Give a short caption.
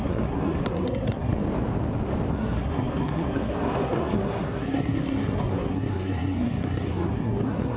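Off-road dirt bike engine running hard and changing revs as it is ridden along a rough trail, with wind rushing over the helmet-camera microphone.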